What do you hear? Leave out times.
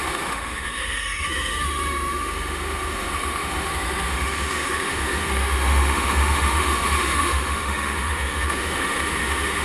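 Go-kart running at speed, heard from on board, with a heavy low rumble under it and a motor pitch that rises and falls through the corners.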